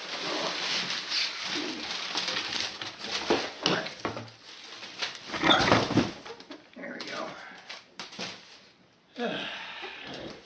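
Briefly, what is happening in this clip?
Cardboard box and packing paper rustling and scraping as a canvas-covered wooden tube caddy is worked out of its shipping box.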